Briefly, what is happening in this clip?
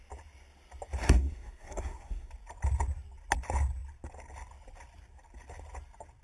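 Water sloshing and lapping against a paddleboard, picked up by a camera mounted on the board, with a constant low rumble.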